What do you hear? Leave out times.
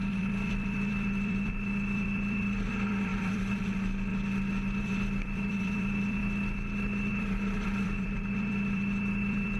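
Vehicle cruising at steady highway speed: a constant engine drone with road and wind noise, plus a steady high-pitched whistle.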